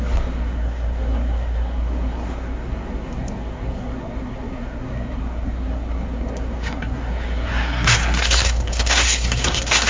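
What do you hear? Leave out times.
Steady low hum.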